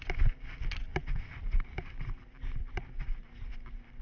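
Footsteps of someone running on paving, each stride a knock and thump through a body-worn GoPro, with wind buffeting the microphone.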